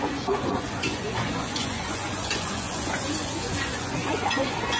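Yellow pancake (banh chhev) batter sizzling steadily in a pan over a wood fire, with a few sharp clicks and clinks of utensils.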